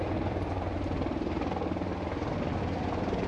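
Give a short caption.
An aircraft flying low overhead.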